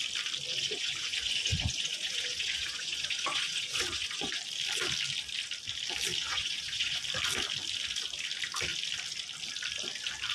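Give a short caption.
Kitchen knife chopping ginger on a round wooden chopping board.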